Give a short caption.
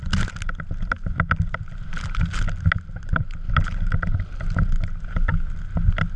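A drift trike running fast over snow, heard on a GoPro with steady low wind rumble on the microphone and frequent rattles and knocks throughout.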